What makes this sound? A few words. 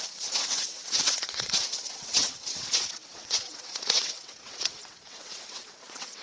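footsteps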